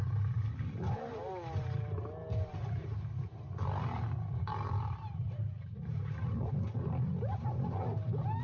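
Lions growling and snarling continuously in a fight. A wavering higher-pitched cry rises over the growls about a second in, and short up-and-down yelping calls come near the end.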